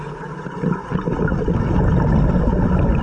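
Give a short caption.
Scuba diver breathing through a regulator underwater.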